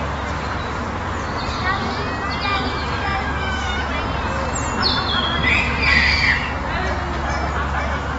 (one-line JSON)
{"title": "Gladstone Park, London - Gladstone Park", "date": "2021-02-27 12:10:00", "description": "Sunny day in Gladstone Park, kids playing", "latitude": "51.56", "longitude": "-0.24", "altitude": "66", "timezone": "Europe/London"}